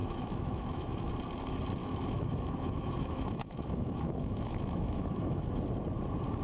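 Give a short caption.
Wind buffeting and tyre rumble from a mountain bike rolling on asphalt, picked up by a handlebar-mounted GoPro Hero 2: a loud, steady, muffled rush.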